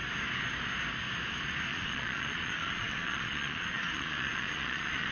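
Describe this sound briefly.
Steady chorus of night animals: a constant high-pitched ringing over an even hiss.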